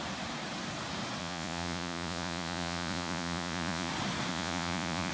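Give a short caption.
Ocean surf breaking along a beach, heard as a steady, even wash, with wind on the microphone.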